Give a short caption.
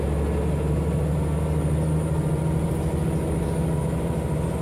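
Scania L94UB bus heard from inside, its diesel engine and ZF gearbox running.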